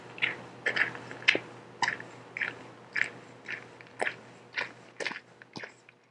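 Footsteps crunching on gravel at a walking pace, about two steps a second, growing fainter and fading out near the end.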